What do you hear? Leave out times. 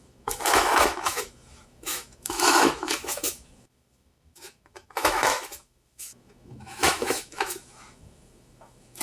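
A series of short bursts of light clicking and rustling from handling small toothpick-skewered mung-bean sweets, about seven bursts in all.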